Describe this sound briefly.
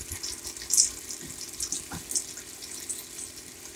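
Flour-dredged chicken fillets laid into hot olive oil in a deep pan.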